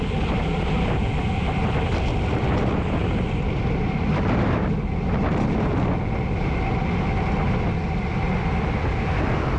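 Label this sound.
wind noise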